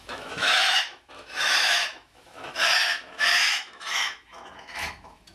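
A parrot restrained in a towel giving harsh, rasping squawks about once a second.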